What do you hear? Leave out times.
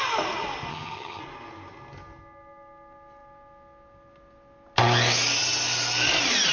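Hitachi miter saw cutting through a 2x6 pine board: the saw runs at full speed.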